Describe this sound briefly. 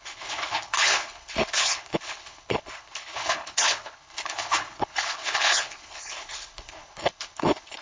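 Book pages being ripped out and torn in half, one after another.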